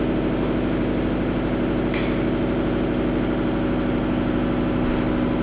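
A steady, unchanging hum with hiss, with a faint tick about one and a half seconds in.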